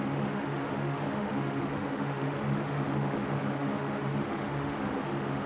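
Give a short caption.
Mastercraft metal floor fan running steadily at constant speed: an even rush of moving air over a steady low motor hum.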